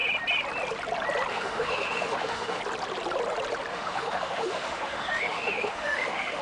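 Steady trickling, running-water ambience with a few short, high, wavering chirps over it, fading out near the end.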